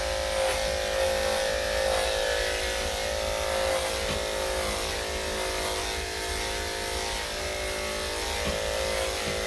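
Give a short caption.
Corded electric dog-grooming clippers fitted with a #7 blade, running at a steady hum while they shave through a dog's coat.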